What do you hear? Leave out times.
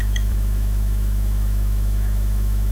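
Steady low electrical mains hum from the recording setup, with a few faint scattered clicks.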